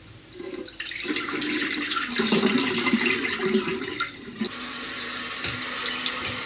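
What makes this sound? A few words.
water tap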